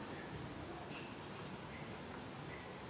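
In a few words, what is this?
cricket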